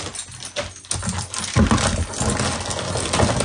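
Irregular light clicks and taps of small boxes and packaging being handled and set down.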